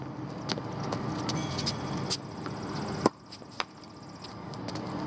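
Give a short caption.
Tennis racket striking the ball on serves.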